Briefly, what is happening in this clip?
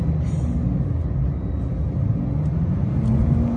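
Steady drone of a car's tyres and engine heard from inside the cabin while driving, with a person's voice rising and falling over it now and then.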